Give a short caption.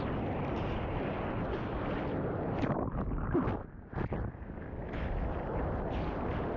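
Whitewater rushing and churning around a surfboard as it is paddled through foam, heard through a waterproof action-camera housing as a loud continuous rumble with splashes from the paddling strokes.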